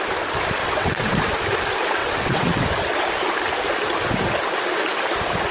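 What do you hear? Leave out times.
Steady rushing hiss of open-air ambience.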